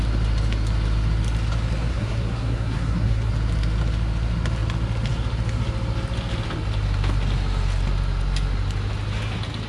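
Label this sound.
truck engine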